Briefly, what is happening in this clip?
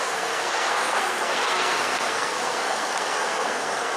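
Street traffic and a PCC streetcar rolling along its rails.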